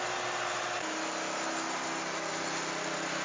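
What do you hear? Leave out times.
The small engine and vacuum pump of a crane-mounted vacuum lifter run steadily, with a truck engine running alongside.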